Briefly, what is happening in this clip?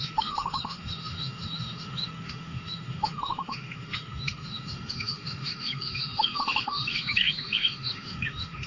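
Outdoor bird-and-insect ambience: a steady high-pitched insect drone under scattered bird chirps.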